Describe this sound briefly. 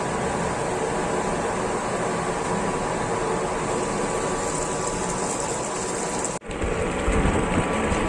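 Sardines and pechay in sauce simmering in a wok under a glass lid: a steady bubbling hiss.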